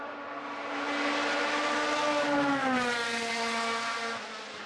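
Open-cockpit race car's engine at high revs, growing loud as it comes up the hill and passes close by. Its pitch drops and the sound fades from about three seconds in as the car goes away.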